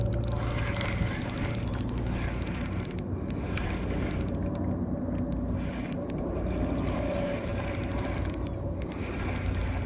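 Spinning reel being cranked, its gears giving a fast run of ticking clicks in three spells with short pauses between them, over a low steady hum.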